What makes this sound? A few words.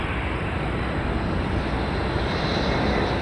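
jet airliner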